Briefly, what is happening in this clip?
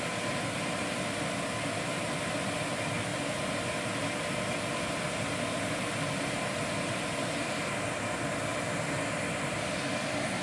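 Commercial coffee roaster and its smoke afterburner running: a steady rush of burner and fan noise with a few steady humming tones.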